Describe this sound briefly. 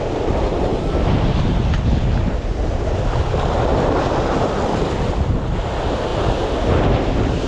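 Sea waves breaking and washing over the rocks in repeated surges, with wind rumbling on the microphone.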